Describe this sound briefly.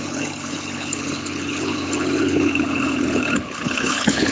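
John Deere 5105 tractor's three-cylinder diesel engine running steadily and getting louder as its front loader works.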